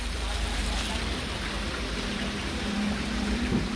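Steady rushing background noise with a low rumble, and a faint steady hum in the second half.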